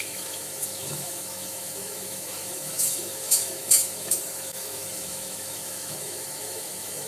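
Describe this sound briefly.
Soaked rice and chickpeas being handled in metal pots: scattered light clinks and wet scrapes in short clusters, over a steady low hum.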